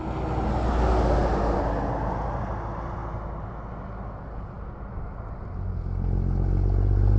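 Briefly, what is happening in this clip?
Vintage truck engines driving past on a road: a red vintage fire truck's engine grows louder as it approaches.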